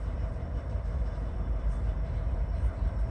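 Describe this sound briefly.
Norfolk Southern freight train.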